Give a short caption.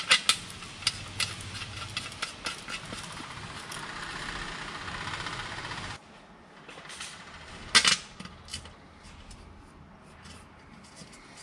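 Small metal bolts and washers clinking and scraping as they are handled and started by hand into an engine's top cover, with scattered sharp clicks and a few short bursts of clatter.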